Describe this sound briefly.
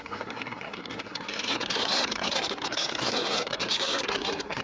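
Wind buffeting a phone microphone at the open window of a moving car, mixed with road noise.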